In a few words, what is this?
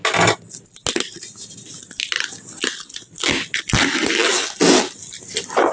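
packing tape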